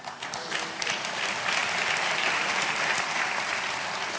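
Congregation applauding: scattered claps that quickly build into steady, full applause, easing off near the end.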